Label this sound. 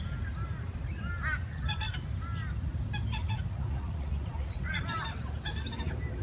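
bird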